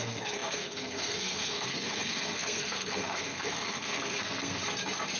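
Coinstar coin-counting machine taking in a trayful of copper euro cent coins: a dense, steady rattle and clinking of coins as it counts them, getting louder about a second in.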